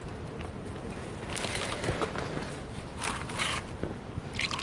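A hand mixing and squeezing shredded dried vegetables in a steel bowl, heard as three short bouts of rustling starting about one and a half seconds in.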